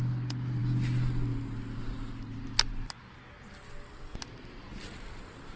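A steady low engine-like hum that stops about three seconds in, with a few sharp clicks and a low rumble of wind on the microphone.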